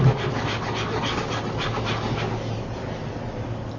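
Forks scraping and clicking on plates as children mash and stir cake with frosting, faint and irregular, growing quieter toward the end.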